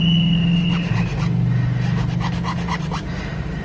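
Light, irregular scratching and rubbing as a small plastic action-figure joint part is worked by hand against a thin metal tool, over a steady low hum.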